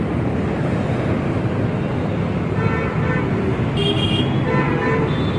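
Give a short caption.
Steady city road traffic with vehicle horns honking several times.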